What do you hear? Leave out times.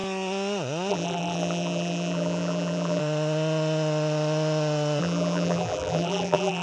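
Husqvarna 572 XP two-stroke chainsaw with a 28-inch bar and full-complement chain cutting noble fir.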